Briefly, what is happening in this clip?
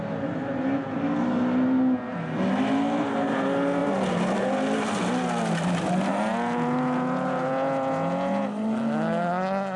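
Rallycross cars racing: engines revving hard, their pitch climbing and dropping over and over through gear changes and lifts.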